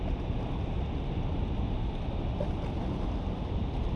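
Steady rush of turbulent white water churning below a dam spillway.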